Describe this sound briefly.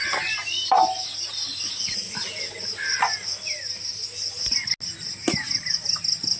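Insects chirring steadily in a fast, even pulse, under soft scraping of cow dung being scooped off a dirt floor by hand.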